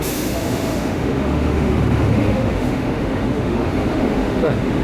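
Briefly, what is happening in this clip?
Diesel bus engines idling at a terminal under crowd chatter.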